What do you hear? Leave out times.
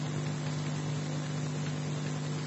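Steady low electrical hum with a faint even hiss, unchanging throughout; no other sound.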